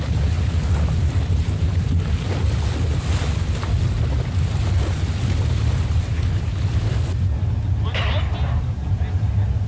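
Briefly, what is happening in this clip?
Steady low rumble of boat motors idling with wind over open water.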